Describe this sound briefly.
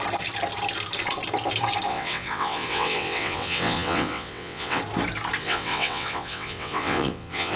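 Engine coolant pouring from a disconnected hose into a bucket.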